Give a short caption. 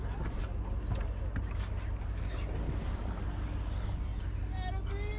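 Steady low rumble of a boat's idling outboard motors mixed with wind on the microphone and water around the hull, with a few short shouts from the crew.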